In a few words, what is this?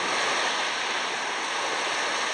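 waves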